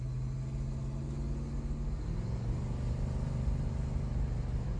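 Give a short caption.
Mid-1960s Buick's engine and road rumble heard from inside the cabin while driving.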